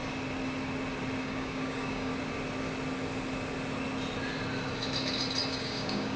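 Steady machine noise with a constant low hum, unchanging and without pauses.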